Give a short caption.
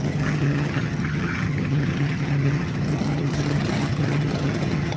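A dense convoy of dirt bikes and quad ATVs riding slowly past, their many engines blending into one loud, steady drone.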